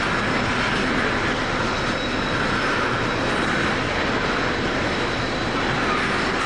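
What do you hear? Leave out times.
Long line of loaded coal hopper wagons rolling steadily past, their wheels running on the rails, with a faint steady high-pitched whine.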